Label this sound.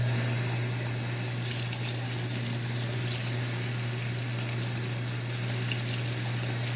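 water tap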